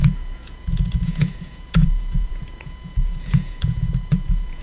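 Typing on a computer keyboard: irregular runs of keystrokes with short pauses, with one louder key press about two seconds in.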